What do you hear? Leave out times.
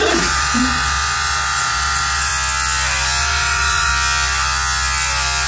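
Electric hair clippers running with a steady buzz, shaving hair at the side of a woman's head.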